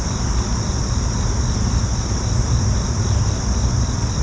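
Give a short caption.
Steady high-pitched chorus of insects, with a low rumble underneath.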